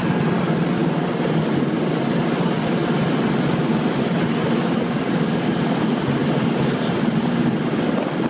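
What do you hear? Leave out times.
Helicopter's engine and main rotor running on the ground close by, a loud steady noise.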